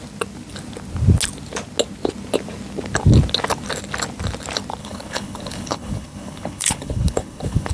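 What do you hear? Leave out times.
Close-miked chewing of a bite of hot dog sandwich, a sausage in a soft bun with mustard and ketchup, with many small wet mouth clicks and smacks. A few louder low thuds come through along the way.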